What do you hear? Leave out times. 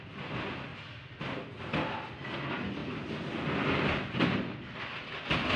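Plastic water containers being loaded into a truck's metal cargo box: irregular knocks, thumps and scraping, with a hollow rumble from the box.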